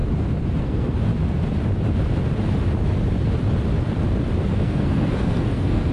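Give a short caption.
Steady road and wind noise of a car driving along a highway: a continuous low rush that does not change.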